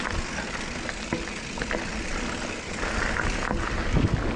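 Mountain bike descending a rough downhill trail: a steady rush of tyre and wind noise, broken by sharp clatters from the bike every so often.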